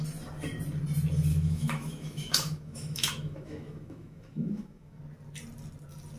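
Close-miked chewing of fried chicken lollipops, with several sharp crunchy crackles as the fried coating is bitten and chewed, over a steady low hum.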